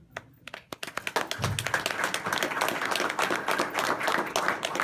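Audience applauding: a few scattered claps about half a second in, quickly building into steady, dense applause, with some sharp, loud claps close by.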